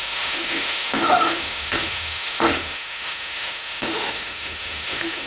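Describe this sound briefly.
Chopped green beans sizzling in hot oil in a pan, with a steady hiss, while a spatula stirs them and knocks and scrapes against the pan many times.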